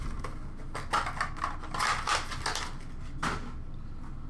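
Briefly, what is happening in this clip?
Trading cards and their packaging being handled: scattered clicks and short rustles.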